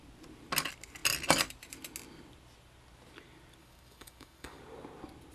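A burst of sharp metallic clicks and clatter about half a second in, then scattered faint ticks: small metal lock parts and tools handled while a picked Vachette VIP lock cylinder is taken apart.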